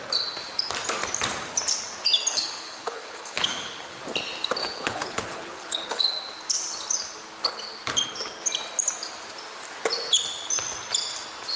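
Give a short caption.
A basketball bouncing and thudding on an indoor court, with many short high-pitched squeaks of sneakers on the floor as players move.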